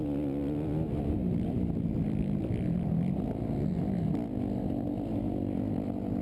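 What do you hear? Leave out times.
Motocross dirt bike engine heard from the rider's helmet, revving up and down over and over as the rider accelerates, shifts and backs off through the turns and straights. The engine sound is loud and dull, with little in the higher range.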